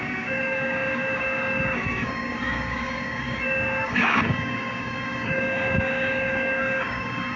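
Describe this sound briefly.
Stepper motors of a CNC laser engraver whining as the gantry moves the laser head along a circuit trace pattern.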